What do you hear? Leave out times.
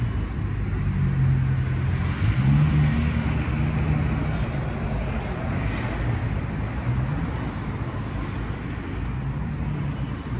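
Road traffic on a busy city street.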